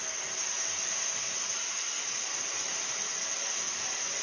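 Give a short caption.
Band saw cutting through a thick block of wood as it is fed into the blade: a steady, even whirring hiss with no break.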